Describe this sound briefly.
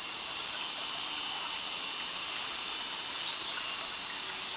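Steady, high-pitched chorus of insects in tropical forest, several unchanging shrill tones layered together.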